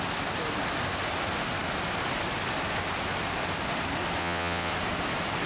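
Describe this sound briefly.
Man-made curtain waterfall of the World Trade Center Memorial's South Pool: water pouring down the pool's stone walls and splashing into the basin, a steady, even rush.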